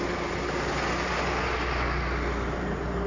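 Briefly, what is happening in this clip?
Steady rolling road noise from a moving bicycle, with motor traffic passing alongside.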